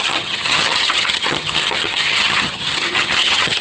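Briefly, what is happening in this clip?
Plastic packaging crinkling and crackling as it is handled and opened by hand, a dense run of irregular crackles.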